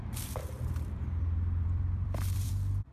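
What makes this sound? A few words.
shoes on grass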